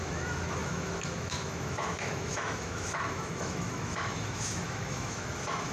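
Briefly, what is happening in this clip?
Irregular light taps and clicks of felt-tip markers being handled, put down and tapped against a paper notebook on a table, about nine in all, over a steady low hum.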